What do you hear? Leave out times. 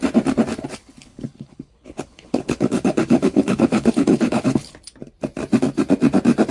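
Small folding hand saw cutting notches into a plastic mousetrap base: four spells of quick back-and-forth sawing strokes with short pauses between them.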